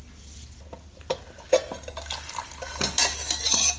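Stainless-steel cookware clinking and scraping as a steel plate lid is lifted off an inner steel vessel inside a pressure cooker, a few separate clinks with the sharpest a little after three seconds in. A steady low hum runs underneath.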